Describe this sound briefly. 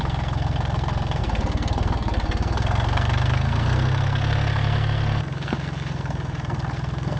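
Kubota L1-18 compact tractor's engine running steadily, its note shifting a few times.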